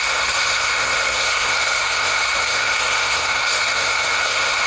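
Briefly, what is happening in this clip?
Nardini Mascote metal lathe running under power while an insert turns a metal pin held in the three-jaw chuck: a steady machine whine made of several constant tones.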